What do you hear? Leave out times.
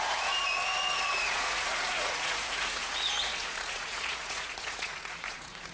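Studio audience applauding and cheering, with a few whistles early on.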